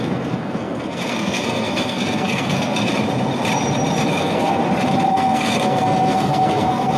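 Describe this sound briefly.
CAF Urbos 100 tram passing close by on a curve, with running noise from its wheels that grows louder as it nears and a scatter of clicks.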